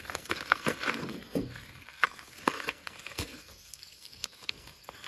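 A nylon ratchet tie-down strap being handled: the webbing pulled through and its metal ratchet buckle and hooks clicking and rattling in irregular short clicks, busiest in the first three seconds and sparser after.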